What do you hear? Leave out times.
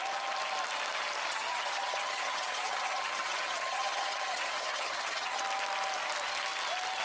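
Steady, dense applause that holds at one level throughout.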